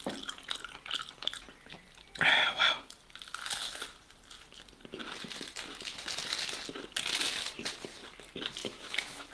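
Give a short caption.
Close-miked chewing and crunching of steak fat and gristle, with a paper napkin crinkling.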